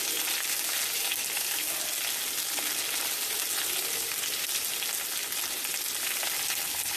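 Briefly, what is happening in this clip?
Chopped jackfruit seeds sizzling in hot coconut oil in a kadai: a steady frying hiss.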